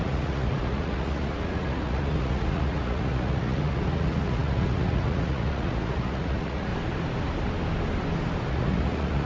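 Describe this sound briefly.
A waterfall's steady rush of falling water, pouring down a cliff.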